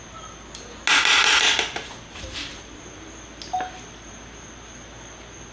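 Metal kitchen tongs clattering in quick succession against a stainless steel pot, about a second in, followed by a few lighter clinks and one short ringing clink of a metal spoon against the skillet.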